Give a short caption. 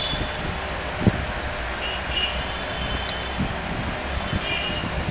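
Steady background rumble and hiss.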